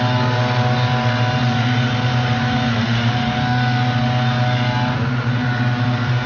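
Backpack leaf blowers running steadily, a loud, even engine drone with a strong low hum.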